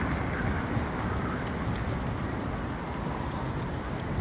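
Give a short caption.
Footsteps of someone walking on a paved bridge, light irregular clicks over a steady low rumble.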